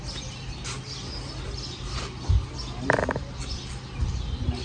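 Outdoor ambience: a steady low rumble with faint bird chirps, a dull thump about two and a half seconds in and a brief pitched sound about half a second later.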